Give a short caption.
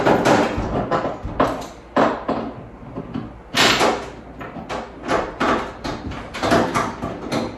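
Irregular knocks, taps and scrapes of hardware against the wood cabinet and the over-the-range microwave's metal mounting parts as the unit is lined up and fastened under the cabinet, with a few sharper clunks among them.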